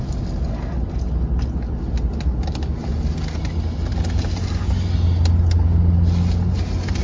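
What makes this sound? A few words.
car interior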